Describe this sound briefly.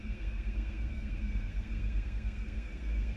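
Steady noise on the flight deck of an Airbus A320-214 on final approach: a deep, even rumble of airflow and engines with a steady high hum above it, unchanging throughout.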